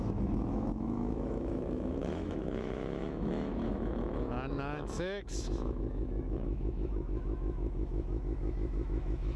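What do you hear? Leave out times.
A group of cruiser motorcycles running and pulling away one after another, a steady low engine rumble throughout.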